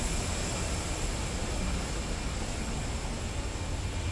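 Steady low rumble of an airliner parked at a jet bridge, with a faint, constant high-pitched whine above it.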